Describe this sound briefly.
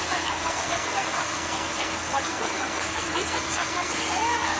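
Large multi-axle military cargo truck's diesel engine running steadily as it rolls slowly past, with crowd chatter and voices throughout.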